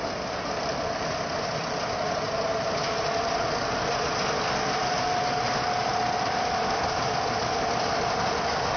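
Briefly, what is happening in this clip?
Small diesel shunting locomotive running slowly past, hauling passenger coaches.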